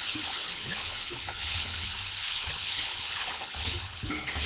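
Water sizzling in hot ghee and roasted semolina for suji halwa, stirred with a wooden spoon in a metal karahi, the hiss swelling and easing with each stroke about once a second. A few sharp clicks near the end.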